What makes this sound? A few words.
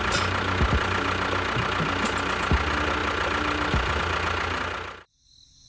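motor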